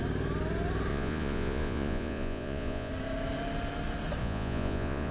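Yamaha R1 inline-four motorcycle engine accelerating hard, its pitch climbing steadily, with a quick upshift about three and a half seconds in before it climbs again.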